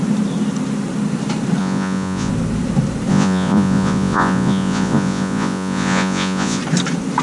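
Small scattered clicks and rubbing as spark plug wires and their boots are worked loose by hand in a cramped engine bay, with one sharp click about four seconds in, over a steady low hum.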